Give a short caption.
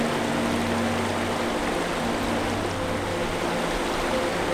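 Creek water rushing over rocks and small rapids: a steady, even hiss. Faint held low notes sit underneath.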